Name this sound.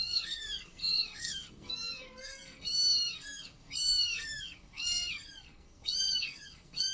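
kitten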